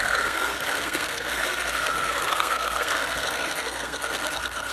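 Large fixed-spool fishing reel being cranked steadily, a faint whirring of its gears with a fine rapid ticking, as fluorocarbon line is wound back onto the spool to take out line twist. It grows a little fainter toward the end.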